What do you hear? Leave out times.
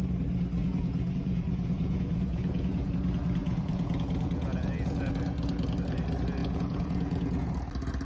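Two cars' engines running steadily, held at raised revs while staged side by side for a drag launch.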